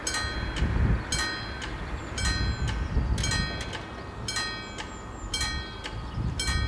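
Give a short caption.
Level-crossing warning bells ringing at an even pace, two electric bells striking slightly out of step because one is an older type.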